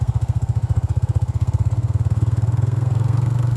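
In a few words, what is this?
motorcycle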